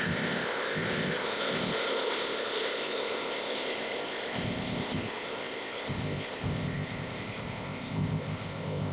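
Cessna Citation 560XL's twin Pratt & Whitney PW500-series turbofans running loud and steady as the jet taxis and turns its exhaust toward the microphone. The jet blast buffets the microphone in gusty low rumbles.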